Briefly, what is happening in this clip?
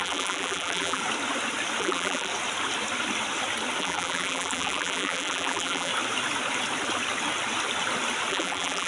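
Shallow rocky stream running over stones.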